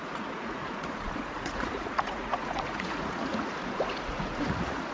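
Shallow river water running over rocks in a riffle: a steady rush with scattered small splashes and drips.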